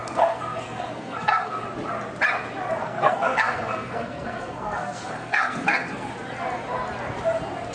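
A dog barking repeatedly in short, sharp barks, about eight of them at uneven intervals, several close together near the start and a pair a little before the end.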